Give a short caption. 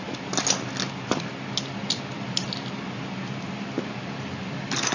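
Plastic Lego pieces clicking and clattering as they are handled, pressed together and set down on a wooden floor, in irregular sharp clicks with a few quick clusters. A steady low hum runs underneath.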